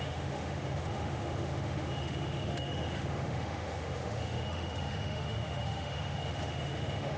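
A steady low engine hum, like a motor vehicle idling close by, with a thin high steady tone that comes and goes in stretches of one to three seconds.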